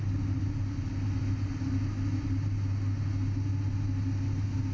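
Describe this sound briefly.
Thrush crop-duster's 750 hp Pratt & Whitney turboprop engine and propeller heard from the cockpit in flight: a loud, steady drone with a low hum that holds even throughout.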